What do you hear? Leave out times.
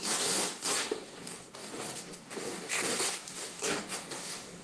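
Cardboard shipping box being torn open and handled: a series of short ripping and rustling noises.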